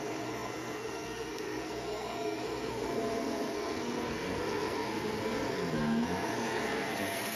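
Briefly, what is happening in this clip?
Shark upright vacuum cleaner switched on.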